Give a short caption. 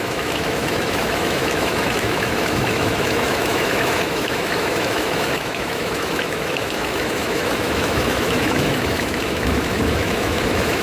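Heavy rain falling on a corrugated metal roof, a steady, even hiss of drops.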